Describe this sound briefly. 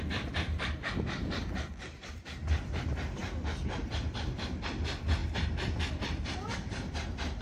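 Narrow-gauge steam train running, heard from a passenger car.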